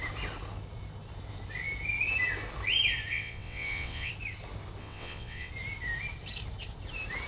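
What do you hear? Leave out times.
Songbirds singing in the trees: short warbling phrases repeated again and again, with brief high, thin chirps between them.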